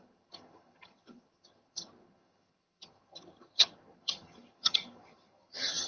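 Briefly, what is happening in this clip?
Chewing and eating mouthfuls of chicken biryani rice by hand: scattered soft wet smacks and clicks of mouth and fingers.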